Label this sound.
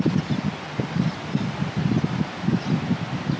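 wind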